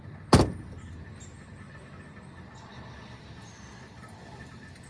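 A single sharp click or knock about half a second in, much louder than anything else, dying away almost at once over low, steady background noise.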